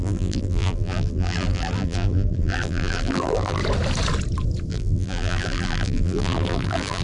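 Spinning reel being cranked in repeated bursts, its gears giving a rasping whir as line is brought in against a hooked fish on a bent rod.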